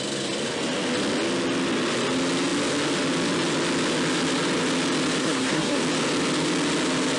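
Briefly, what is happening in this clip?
A pack of stunt mopeds and motorcycles revving hard together in a group burnout, their rear tyres spinning on the asphalt.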